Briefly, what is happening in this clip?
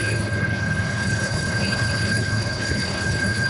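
A mixed freight train of tank cars, covered hoppers and autoracks rolling steadily past with a continuous rumble of wheels on rail. A steady high wheel squeal runs through it, with shorter, higher squeals coming and going above it.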